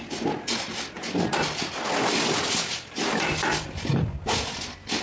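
Hammer striking a broad chisel cut into a wooden batten: a run of irregular sharp knocks, with the blade chipping into the wood.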